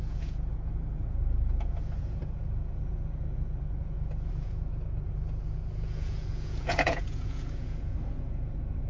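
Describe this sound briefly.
SsangYong Korando's engine idling steadily, heard from inside the cabin.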